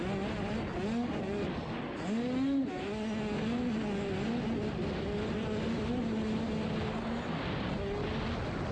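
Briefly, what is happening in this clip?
Dirt bike engine revving hard and easing off again and again as it rides the track, its pitch climbing and falling many times, with other mini dirt bikes running close by.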